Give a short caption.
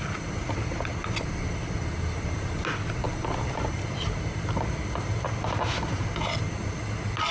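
Chef's knife halving cherry tomatoes on a plastic cutting board.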